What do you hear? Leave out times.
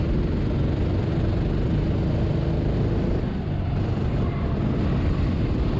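Racing vehicle engines running loud and continuous.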